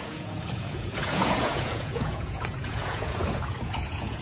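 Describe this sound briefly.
Wind and lapping-water noise.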